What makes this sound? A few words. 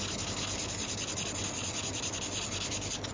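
sanding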